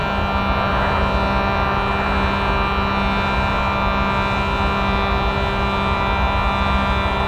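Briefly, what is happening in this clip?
A hand-pumped reed drone box holding a steady chord of several notes.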